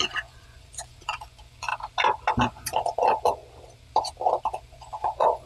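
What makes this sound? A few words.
measuring spoon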